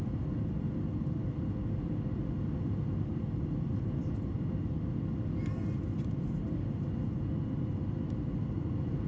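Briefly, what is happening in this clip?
Cabin noise of a Boeing 737 MAX 8 climbing after takeoff, heard from a seat over the wing: the CFM LEAP-1B engines at climb power and the rushing airflow make a loud, steady deep rumble, with a steady hum above it.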